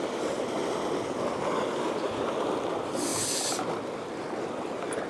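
Surf washing against a rocky shore, a steady rushing wash with wind on the microphone, and a brief high hiss about three seconds in.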